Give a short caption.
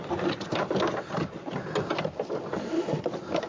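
Irregular clicks, knocks and rattles of a Fiat 500's plastic rear side trim panel and seatbelt being handled as the belt is fed through the panel, with a bin lorry running in the background.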